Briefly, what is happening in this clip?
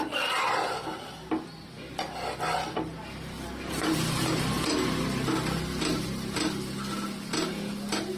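Spatula scraping and tapping on a nonstick frying pan as an egg omelette is lifted and flipped, over a soft sizzle of frying.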